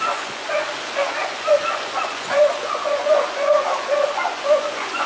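Rabbit dogs baying as they run a rabbit: a string of short, even-pitched bawls, two or three a second, from more than one dog.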